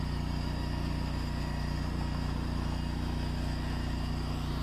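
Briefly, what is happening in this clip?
Gasoline engine of an HFE30 Homesteader portable band sawmill running steadily while the band blade cuts through red oak.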